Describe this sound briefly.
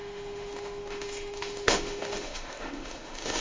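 Hands handling a shrink-wrapped trading-card blaster box, the cellophane wrap crinkling in a few short crackles.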